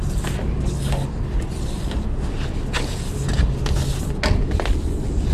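Garden hose being handled and uncoiled, with footsteps and a scatter of short clicks and scuffs, over a low steady hum.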